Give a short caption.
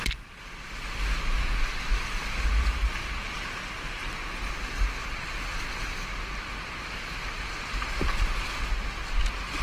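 Rushing whitewater of a river rapid at high flood flow, heard close up from a kayak, with a low rumble underneath. A few sharp knocks break in along the way.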